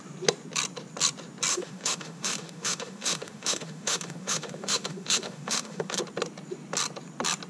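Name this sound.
ratchet wrench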